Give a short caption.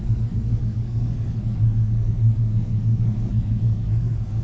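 A steady low-pitched hum that does not change.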